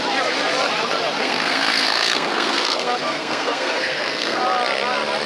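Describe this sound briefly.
Racing quad bikes (ATVs) running on a dirt track, their engines revving up and down in pitch as they accelerate through the corners.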